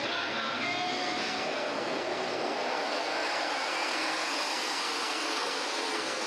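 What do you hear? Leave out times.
A field of dirt late model race cars racing, their V8 engines running hard throughout, with pitch rising and falling as the cars accelerate and pass.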